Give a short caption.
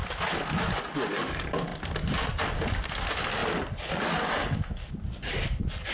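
Wind buffeting the microphone in gusts, with scattered knocks and rustling.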